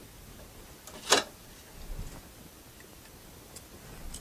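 Small clicks and knocks of metal reloading tools being handled: a loaded .223 cartridge and a dial caliper fitted with a bullet comparator being set up to measure overall length. One sharp click about a second in is the loudest, with a softer knock a moment later and a few light ticks near the end.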